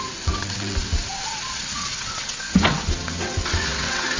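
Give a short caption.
Minced pork sizzling as it stir-fries in a frying pan with chopped green peppers, stirred with a spatula.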